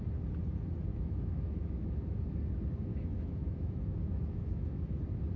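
Airbus A320 cabin noise on approach with the flaps extended: a steady low rumble of airflow and engines, with a faint steady hum over it.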